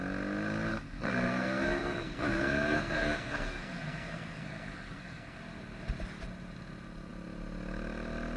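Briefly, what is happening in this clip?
Yamaha YZ250F's 250 cc four-stroke single-cylinder engine under way, heard from the rider's seat.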